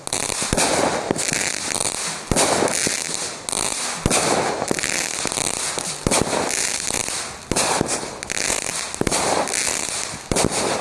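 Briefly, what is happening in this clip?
Consumer aerial fireworks bursting.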